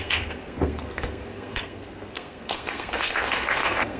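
Snooker balls clicking: sharp knocks near the start, a single crisp cue-tip strike on the cue ball a little under two seconds in, then a rapid flurry of clicks as balls knock together in the pack of reds.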